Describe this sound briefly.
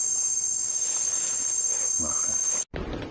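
Steady, high-pitched chorus of forest insects.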